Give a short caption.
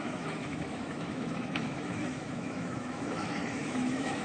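Several jet ski engines running at speed offshore, making a steady, continuous drone that wavers slightly in pitch.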